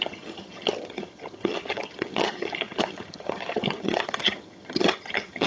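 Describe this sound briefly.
Crispy fried chicken being bitten and chewed close to the microphone.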